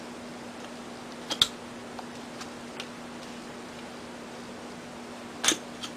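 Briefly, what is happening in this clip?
Scattered short metallic clicks and snicks of a wire coat hanger and a hand tool being worked as the wire is stripped and straightened.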